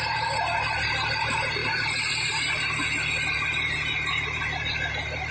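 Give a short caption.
Diesel fire engine idling steadily, a constant low hum under a steady high hiss.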